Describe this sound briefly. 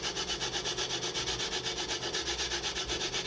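A small imperial bench lathe runs steadily, with a low motor hum under a continuous scraping noise as the tool turns the lip off the edge of a cast iron cylinder cover spinning in the three-jaw chuck.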